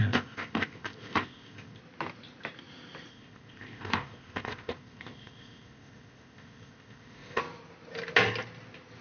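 Scattered light clicks and knocks of hard plastic parts as a fuel pump module is handled out of a plastic fuel tank's opening, with a few louder knocks about halfway and near the end.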